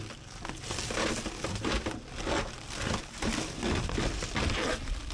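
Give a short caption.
A styrofoam shipping box and its plastic wrap being broken and pulled open by hand: a run of irregular crunches and crackles.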